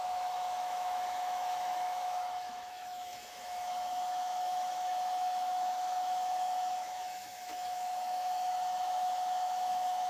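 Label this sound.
hair dryer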